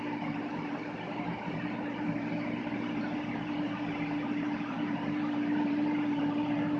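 Amtrak Acela Express electric trainset humming steadily, with a few constant tones over a low rushing noise, growing a little louder about halfway through.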